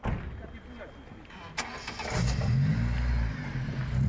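Opel Corsa B hatchback's petrol engine running low as the car moves, then revving up and getting louder about halfway through.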